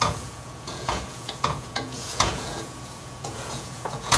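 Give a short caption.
Wooden spatulas tossing and mixing creamy spaghetti carbonara in a nonstick pot, giving irregular knocks and scrapes against the pot.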